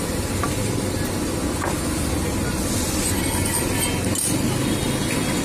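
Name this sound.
spoon on griddle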